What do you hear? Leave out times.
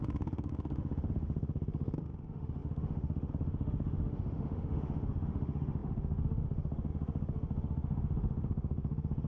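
Off-road enduro motorcycle engine running under way over rough ground.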